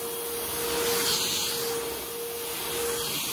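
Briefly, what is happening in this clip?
Hoover WindTunnel upright vacuum cleaner running with a steady motor hum and a mid-pitched whine as it is pushed back and forth over thick carpet.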